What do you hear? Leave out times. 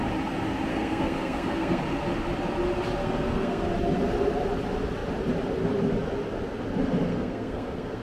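Subway train pulling out of an underground station behind platform screen doors.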